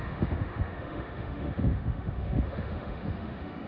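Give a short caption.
Jet engines of an easyJet Airbus A320-family airliner on final approach, a steady rumble that grows louder as it nears, with a faint high whine.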